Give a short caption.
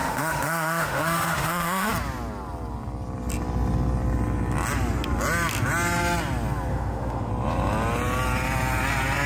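30cc two-stroke engine of a gas-powered 1/5-scale Baja 5T RC truck, revving up and down again and again as it is driven, with the pitch rising and falling in quick swells.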